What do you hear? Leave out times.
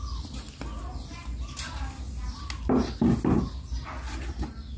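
Repeated faint bird-like chirping calls over a low steady hum.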